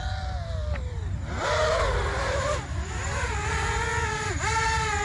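FPV racing quadcopter's T-Motor BMS Raptor V2 brushless motors and propellers whining, the pitch rising and falling with the throttle and dropping sharply about three times as the throttle is chopped and punched again.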